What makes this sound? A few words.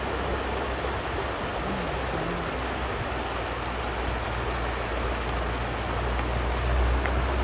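rapids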